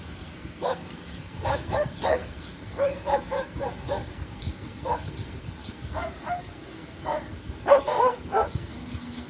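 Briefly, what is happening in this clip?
Dogs barking and yelping in short clusters, over a faint low rumble.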